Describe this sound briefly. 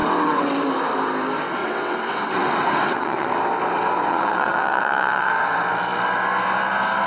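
Race car engines revving up and down, several overlapping, their pitch rising and falling as they accelerate and lift.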